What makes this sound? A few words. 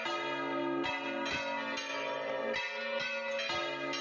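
church bell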